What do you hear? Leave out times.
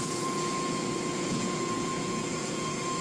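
Automatic tunnel car wash equipment running: a steady mechanical rumble with a low hum.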